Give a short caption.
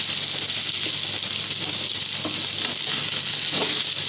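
Mutton pieces and red chilli powder sizzling in hot oil in a black kadai while being stirred with a spatula, with occasional scrapes against the pan. The meat is already tender with its water cooked off, frying in its released oil to brown.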